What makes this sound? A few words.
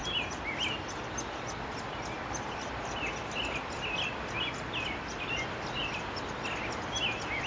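songbird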